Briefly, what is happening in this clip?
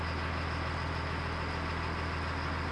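Diesel engine of a 46-foot crab workboat, with straight exhaust, running at low speed under way.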